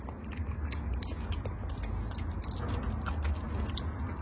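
A small poodle chewing food, heard as a run of quick soft clicks and crunches over a low steady hum.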